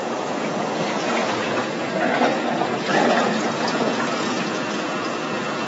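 Water jets of a dip-and-dunk film processor spraying and splashing into the tank, a steady hiss that grows louder for a second or so about halfway through.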